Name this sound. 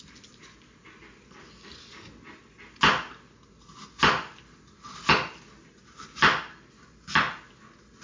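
kitchen knife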